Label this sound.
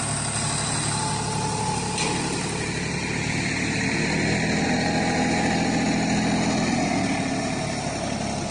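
tractor engine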